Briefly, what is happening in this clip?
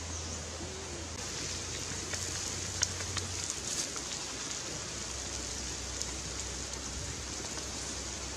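Shrimp frying in oil on a hot stone slab over a wood fire.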